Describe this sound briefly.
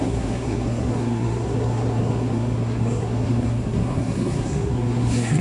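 Road traffic on a quiet street: steady motor-vehicle engine and road noise.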